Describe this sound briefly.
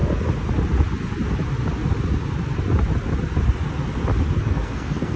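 Wind buffeting the phone's microphone with a heavy, uneven rumble, over water washing and splashing against a rocky shoreline.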